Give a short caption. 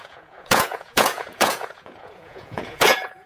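About a dozen competition handgun shots fired in quick pairs and short strings.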